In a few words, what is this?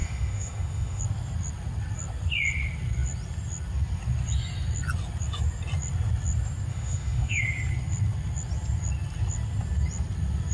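bird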